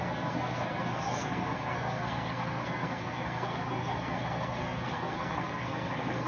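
Heavy truck's diesel engine idling steadily, a constant low hum, left to run so its air compressor builds pressure and refills the air suspension after a leveling valve replacement.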